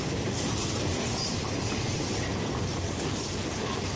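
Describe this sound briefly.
Florida East Coast freight train's hopper cars rolling past close by: a steady rumble of steel wheels on rail with clickety-clack over the rail joints and faint wheel squeal.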